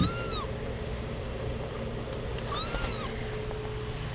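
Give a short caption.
Two-week-old kitten mewing.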